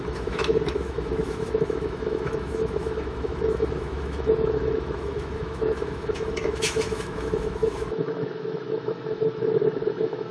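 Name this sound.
hum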